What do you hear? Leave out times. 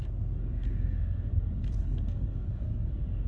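Steady low rumble of a car heard from inside its cabin, with a few faint ticks.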